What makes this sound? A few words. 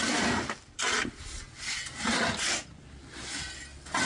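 scraping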